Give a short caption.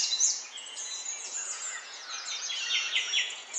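Small birds chirping and singing in short, high, quickly repeated phrases, one after another, over a faint steady outdoor hiss.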